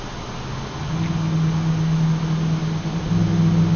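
A low, steady hum that starts about a second in over faint background noise.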